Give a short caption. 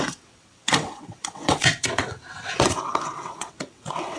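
A fingerboard doing tricks on a wooden table and ledge: sharp, irregular clacks of the board's tail popping and landing, often two or three in quick succession, with the soft rolling of its small wheels between them.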